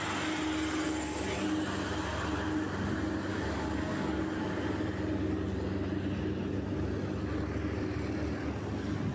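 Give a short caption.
Motorcycle riding along an open road: the engine runs steadily under tyre and wind noise.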